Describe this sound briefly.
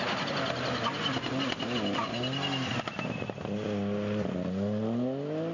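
Ford Fiesta rally car's three-cylinder turbo engine at full stage pace.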